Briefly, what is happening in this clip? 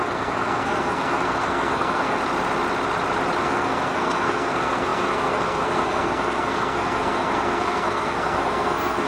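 Volvo FH12's 12-litre six-cylinder diesel running steadily under load, powering the Joab hooklift's hydraulics as a roll-off container is pulled up onto the truck.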